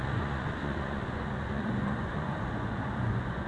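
Steady background rumble of road traffic, with no distinct events.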